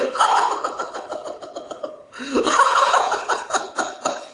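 A man's exaggerated, mock sobbing wail in two long, rapidly pulsing bursts, the second starting about halfway through.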